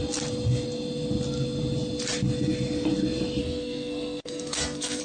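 A few light knocks and taps from a long wooden rolling pin being handled on rolled-out dough on a table, over a steady electrical hum.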